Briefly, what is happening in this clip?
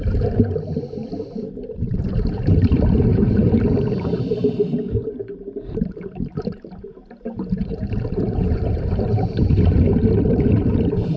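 Scuba diver breathing through a regulator underwater.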